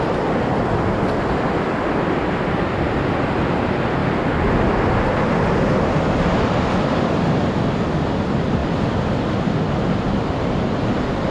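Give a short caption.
Steady rush of ocean surf breaking along a long sandy beach, mixed with wind buffeting the microphone.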